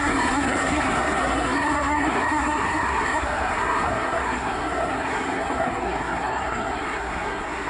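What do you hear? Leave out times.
E464 electric locomotive and its train running away down the line. The rumble of the wheels on the rails fades steadily, under a traction-motor whine that slowly rises in pitch.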